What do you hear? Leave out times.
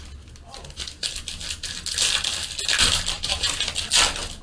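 Foil trading-card pack wrappers crinkling and tearing as packs of Panini Select football cards are ripped open by hand, in irregular bursts of rustling.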